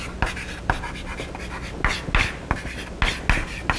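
Chalk writing on a blackboard: a string of irregular sharp taps and short scratchy strokes as letters are chalked onto the board.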